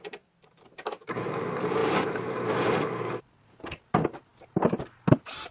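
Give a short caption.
Workshop sounds.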